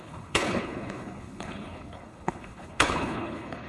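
Two heavy thuds on a gymnasium floor, about half a second in and again at three seconds, each ringing out in the hall's long echo, with fainter knocks between them.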